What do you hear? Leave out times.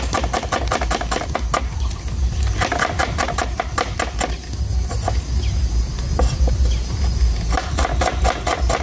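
Cleaver chopping shallots on a wooden cutting board.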